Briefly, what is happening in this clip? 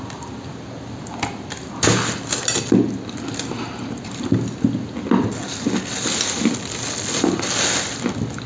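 Close-up biting and chewing of a dry, crumbly cookie of pressed Cambrian clay: scattered crunches and mouth sounds.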